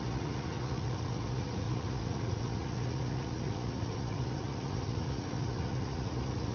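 Aquarium equipment running: a steady low motor hum with a faint even hiss.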